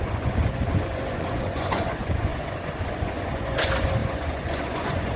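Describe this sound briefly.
Excavator loading rubble into a skip truck: diesel engines run steadily, with a few sharp knocks and clatters of rubble.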